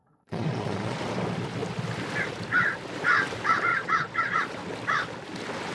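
A steady rushing noise starting about half a second in, with a string of short bird calls, about nine in quick succession, through the middle.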